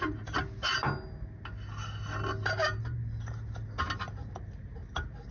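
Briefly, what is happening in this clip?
Hands fitting a fuel line's quick-connect coupling onto a new in-line fuel filter under a 1996 Ford Ranger: scattered clicks, knocks and rubbing of metal and plastic parts.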